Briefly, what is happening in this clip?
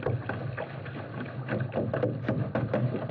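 Water rushing and slapping against a small catamaran's hull as it sails along, heard close from an onboard camera, with irregular splashes throughout.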